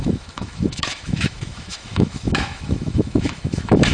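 Wooden paddles striking a paddle tennis ball and the ball bouncing on the hard court during a rally: a few sharp, hollow knocks spaced irregularly.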